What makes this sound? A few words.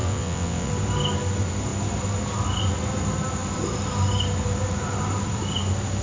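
chirp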